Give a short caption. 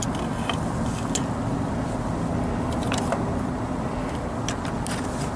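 Scattered faint, light metallic clicks and taps as a Detroit Series 60 unit injector and its hold-down clamp are handled and seated in the cylinder head, over a low steady background hum.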